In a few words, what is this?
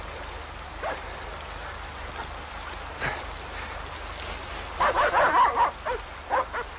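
dog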